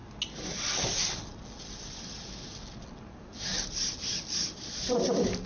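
Petoi Bittle robot dog's small servo motors whirring in short bursts as it moves its legs and shifts posture: a click, a whir about half a second in, four quick pulses of whirring around four seconds, then a lower clattering rattle about four and a half seconds in.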